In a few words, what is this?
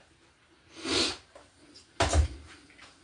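kitchen clunks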